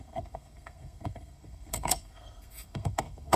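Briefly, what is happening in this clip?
Screwdriver backing out the centre screw of a plastic outlet cover plate, a run of faint small clicks.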